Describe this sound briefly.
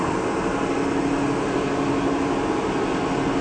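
Milling machine spindle running with an end mill cutting into a plastic block as the work is fed across, a steady hum.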